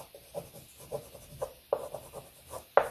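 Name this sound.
oil pastel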